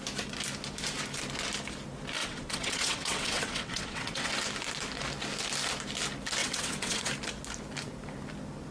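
A plastic zipper storage bag crinkling and rustling in irregular bursts as a small roll of blue paper shop towels is worked into it by hand, settling down near the end.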